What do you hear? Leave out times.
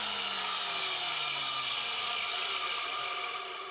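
Tool and cutter grinder running, its 800-grit wheel grinding a carbide rod blank to size.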